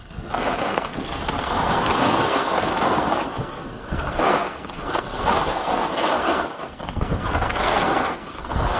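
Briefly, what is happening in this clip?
Wind roaring over an action camera's microphone while skiing downhill, surging and dropping away again and again.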